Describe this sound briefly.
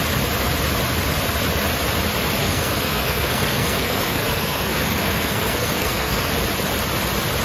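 Small waterfall spilling and splashing over rocks, a steady rushing of falling water.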